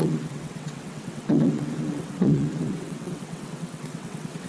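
Three hollow knocks on the aluminum boat's hull or deck, about a second apart, each ringing briefly; the second is the loudest.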